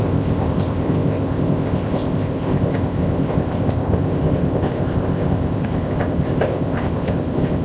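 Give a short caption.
Steady low rumble of an underground MRT station, running on evenly while riding down the escalator and walking along the passage, with a few faint clicks.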